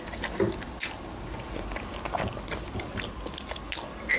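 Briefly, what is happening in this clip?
Close-miked chewing and wet mouth clicks from a person eating, with scattered sharp clicks.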